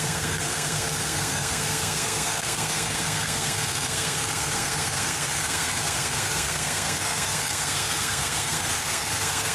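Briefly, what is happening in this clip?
Strips of ribbon pakoda dough deep-frying in hot oil.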